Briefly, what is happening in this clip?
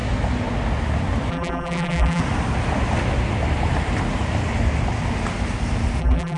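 Steady outdoor rumble of wind buffeting the microphone, mixed with the hiss of road traffic.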